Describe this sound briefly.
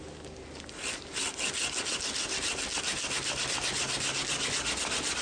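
Hand saw cutting through a dead birch log with quick back-and-forth strokes.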